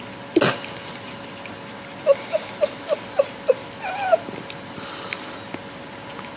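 Young cat giving a quick run of six short squeaky chirps, then a brief rising-and-falling mew, as it gnaws on a piece of unripe fruit. A single sharp click about half a second in is the loudest sound.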